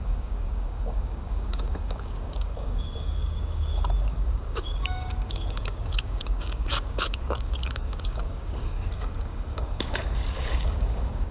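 Puffer fish being handled and unhooked by hand: a run of small clicks and crackles in the middle, over a steady low wind rumble on the microphone.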